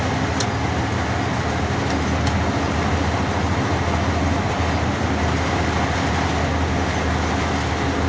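Hino truck's diesel engine running under way, heard from inside the cab: a steady low drone mixed with road rumble from the dirt haul road.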